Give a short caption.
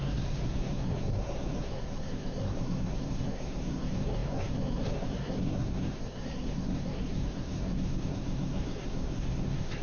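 Steady electrical mains hum: a loud, unchanging buzz of several fixed pitches, with only faint scattered sounds beneath it.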